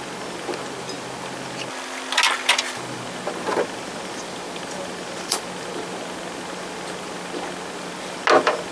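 Light handling noises from a small tin putt-putt steamboat toy and its fittings over a glass bowl of water: a short cluster of knocks and clatter about two seconds in, a sharp single click near the middle, and the loudest tap near the end.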